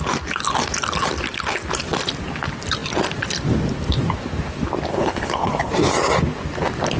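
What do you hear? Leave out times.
Close-miked eating sounds of a mouthful of spicy curry rice with Buldak fire noodles.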